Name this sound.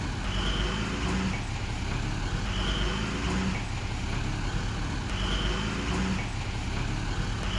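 heavy machinery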